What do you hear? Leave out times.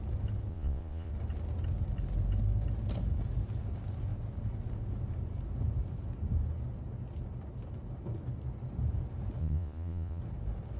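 Mazda 3 on the move, heard from inside the cabin: a steady low rumble of road and engine noise.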